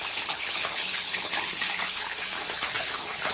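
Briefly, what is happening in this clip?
Chicken freshly lowered into hot deep-frying oil, sizzling and crackling hard with dense bubbling.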